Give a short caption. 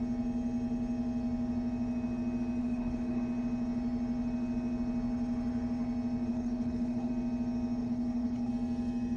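MAN Lion's City G NG313 CNG articulated bus standing at idle, heard from inside the bus: a steady, even hum with one strong drone note that does not change.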